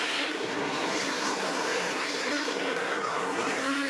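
A 360 winged sprint car's V8 engine running hard on a dirt track, its pitch wavering slightly.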